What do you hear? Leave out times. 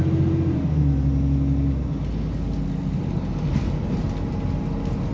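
A bus's diesel engine and automatic gearbox heard from inside the passenger saloon, accelerating in two spells: the engine note climbs and drops back with each upshift.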